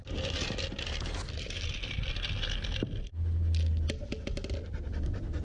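A Siberian husky panting while ice cubes rattle in a paper cup and clatter out in a quick run of clicks about three seconds in.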